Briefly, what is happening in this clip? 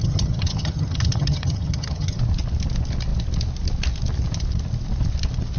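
Wood fire burning in a fireplace: logs crackling with many irregular sharp pops over a steady low rumble of flame.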